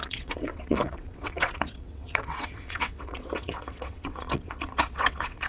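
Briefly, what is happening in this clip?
Close-miked mouth sounds of eating noodles in spicy crab marinade: slurping and chewing, with wet smacks and sharp clicks in irregular bursts.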